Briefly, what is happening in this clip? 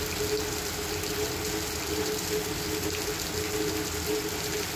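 Steady rain falling on wet pavement, puddles and parked cars, an even hiss throughout.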